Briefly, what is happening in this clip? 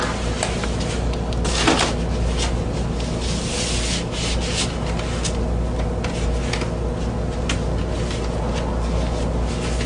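Cardboard gatefold LP jacket and its paper sleeves being handled on a desk: rustling, sliding and light taps.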